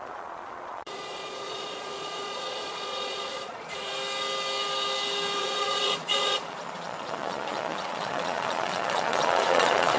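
Miniature 7¼-inch gauge live-steam locomotive sounding its steam whistle in two long blasts. It then runs close past with a hissing, chuffing rush that grows louder.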